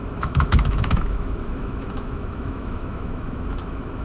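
Computer keyboard typing: a quick run of keystrokes about half a second in, then a couple of single clicks spaced well apart, over a steady low room hum.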